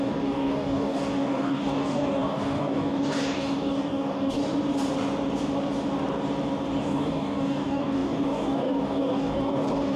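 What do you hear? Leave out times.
Dining-room background of a restaurant: a steady low hum with a faint murmur of voices, and soft chewing of a burger close to the microphone.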